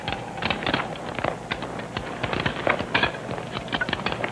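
Hurried footsteps of several people crunching through snow, an uneven patter of crunches several times a second. Under them is the steady hiss and hum of an old VHS recording of a TV broadcast.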